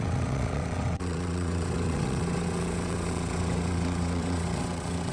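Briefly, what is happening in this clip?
ATV with a front-mounted Rammy snowblower running steadily under load while clearing deep snow: engine drone together with the rushing of the blower throwing snow.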